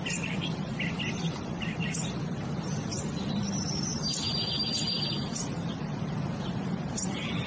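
Short high chirps every half second or so, then a sustained high trill lasting about a second a little past the middle, and more chirps near the end, over a low steady hum.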